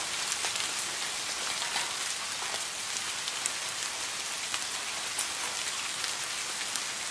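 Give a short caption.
Steady rainfall: an even, unbroken hiss of rain, with a few faint drop ticks now and then.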